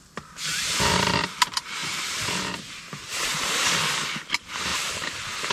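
Small electric wakasagi reel whirring in short bursts of about a second each, with a few sharp clicks between them.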